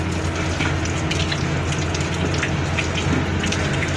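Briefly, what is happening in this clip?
Live tilapia and carp stirring in shallow water in a plastic tub, making scattered small splashes and drips over a steady low hum.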